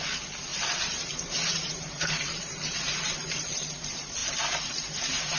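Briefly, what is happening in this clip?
A gloved hand mixing raw stuffing of minced meat, rice, chopped parsley, tomato and onion in a bowl: irregular soft wet clicks and crackles over a steady low hum.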